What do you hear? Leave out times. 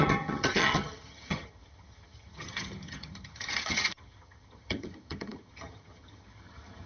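Kitchen utensils clattering and knocking against a stainless steel tray and an air fryer basket as fish pieces are moved and oiled.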